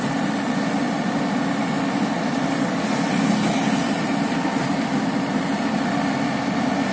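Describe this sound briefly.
Yanmar YH850 combine harvester's diesel engine running steadily as the tracked machine crawls down loading ramps off a truck.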